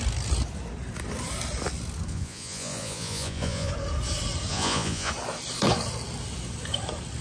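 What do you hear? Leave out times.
BMX bike riding on a concrete skatepark bowl: tyres rolling on the concrete.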